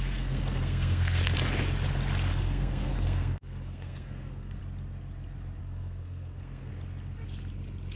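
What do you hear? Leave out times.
Fishing boat's engine running with a steady low drone.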